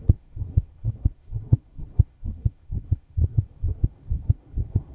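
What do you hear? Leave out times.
Fast, very irregular human heartbeat heard through a stethoscope, raised by a large dose of caffeine and straining.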